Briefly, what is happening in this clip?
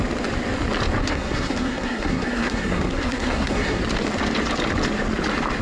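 Mountain bike descending a rough dirt downhill trail: tyres rumbling over the ground while the chain and frame rattle and clatter steadily.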